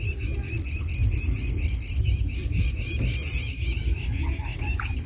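Insects chirping in a steady rhythm of about five pulses a second, over a low rumble of wind on the microphone. Twice a high buzzing hiss comes in, about half a second in for under two seconds and again briefly past the three-second mark.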